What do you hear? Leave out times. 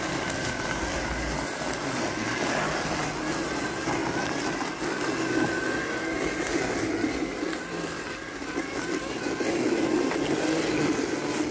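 Landxcape 790 robotic lawn mower running as it drives through tall, wet grass, its electric motors giving a steady whine that wavers in pitch.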